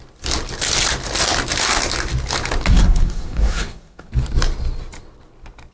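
Panini Prizm football hobby pack being torn open, its wrapper crinkling and tearing for about three seconds, followed by a few softer rustles as the cards are handled.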